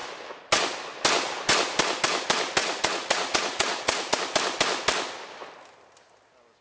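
AK-47 rifle firing. Four spaced shots, then a quick string of about sixteen shots at roughly four to five a second, then after a pause of nearly two seconds one last shot near the end. Each crack trails off in a ringing echo.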